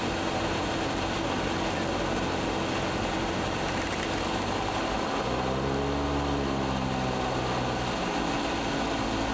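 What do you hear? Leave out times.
Cessna 172's four-cylinder piston engine and propeller running steadily in cruise, heard from inside the cabin.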